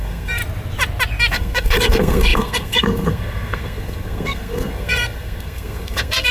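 Zebra finches calling: many short, nasal beeping calls in quick clusters. A brief louder scuffling noise comes about one and a half seconds in.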